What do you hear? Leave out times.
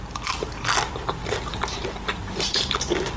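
A person chewing a mouthful of crispy breaded fried food, with soft crunches and wet mouth clicks at irregular intervals.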